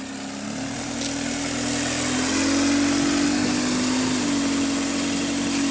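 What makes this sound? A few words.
bus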